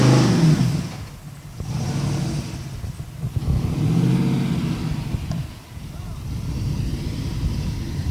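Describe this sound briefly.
A cammed 408 LS V8 in a Chevrolet pickup held at high revs in a burnout, the rear tires squealing steadily, the pitch wavering up and down.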